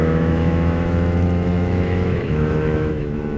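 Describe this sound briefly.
Yamaha R15's single-cylinder four-stroke engine running hard at high revs.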